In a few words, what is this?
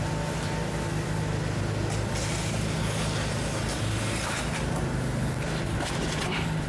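shovel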